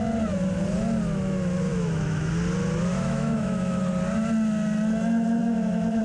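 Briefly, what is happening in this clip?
FPV quadcopter's motors and propellers whining steadily.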